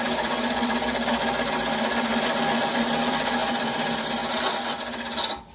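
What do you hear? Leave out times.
Wood lathe running with a walnut and cherry bowl spinning while a turning tool cuts away the tenon, a steady motor hum under the scrape of the tool on the wood.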